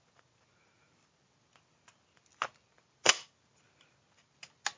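Light clicks of parts being handled, with one sharp snap about three seconds in as the guard piece is popped into place on a Suzuki LTZ400 shock absorber.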